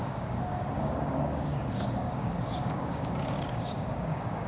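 Hand socket ratchet clicking in short strokes as it tightens a hex nut onto a caster's threaded stem. A steady background hiss runs underneath, with faint bird chirps.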